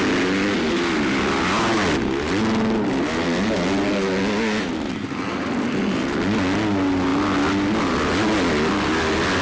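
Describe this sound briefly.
Several motocross dirt bikes racing past close by, their engines revving, the pitch rising and falling continually as they run the jumps.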